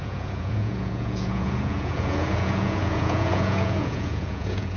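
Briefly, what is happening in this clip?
Vehicle engine running under load and revving, its pitch rising and falling.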